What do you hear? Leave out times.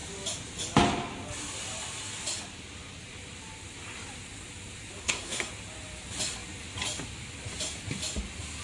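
Pneumatic bead breaker on a tyre changer pressing the bead off a tyre on an alloy wheel: many short hisses of compressed air.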